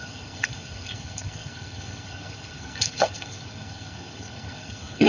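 A man clears his throat once, loudly, about five seconds in. Two faint clicks come a little earlier, around three seconds in.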